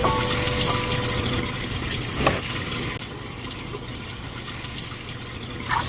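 Water running and splashing steadily in a live seafood tank, with a single knock about two and a half seconds in.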